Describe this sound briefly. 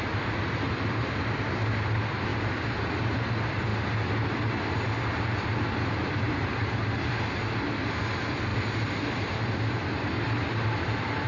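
Double-stack container freight train rolling past: a steady rumble of wheels and cars over a strong low hum.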